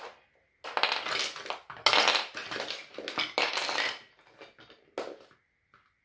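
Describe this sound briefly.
Wooden chain-reaction toy pieces clattering and knocking together as a hand rummages through their box and lifts them out onto the floor.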